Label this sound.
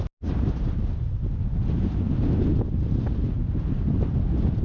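wind noise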